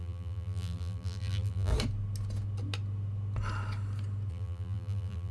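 Screwdriver prying a small power-supply circuit board out of its plastic frame: scattered small clicks and scrapes of metal on plastic, with one louder knock about one and a half seconds in. A steady low hum runs underneath.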